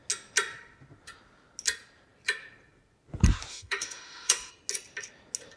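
Steel wrench clinking on the bolt heads of a tapered-bushing V-belt sheave on an electric motor shaft as the bolts are tightened a turn at a time: a dozen or so sharp, irregular metallic clinks. One duller knock comes about three and a half seconds in.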